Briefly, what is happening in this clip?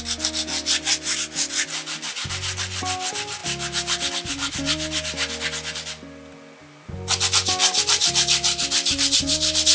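Daikon radish being grated by hand on a plastic grater.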